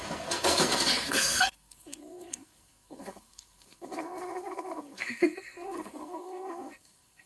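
A burst of loud rustling and clatter that cuts off abruptly, then a cat calling: a few short cries, then a long drawn-out yowl lasting about three seconds.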